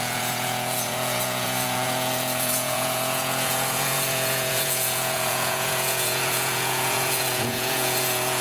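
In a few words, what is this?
brushcutter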